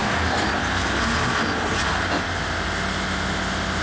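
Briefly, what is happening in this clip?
1962 Volvo BM backloader's diesel engine running as the loader drags and drops a load of logs, with a few sharp knocks of wood.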